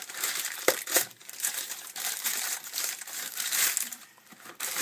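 Plastic wrapping crinkling and rustling as it is pulled off and crumpled in the hands, in irregular spurts with a couple of sharp crackles about a second in.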